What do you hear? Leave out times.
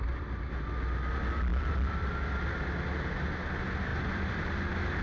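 Open-cockpit race car's engine running at speed on track, loud and steady, with wind rushing over an onboard microphone.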